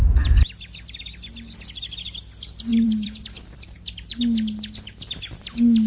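Small birds chirping in a dense, fast chorus of quick falling chirps, with a low short note repeating about every one and a half seconds. For about the first half second there is car road rumble, which cuts off abruptly.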